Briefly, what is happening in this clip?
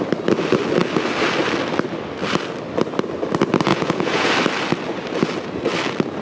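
Fireworks display.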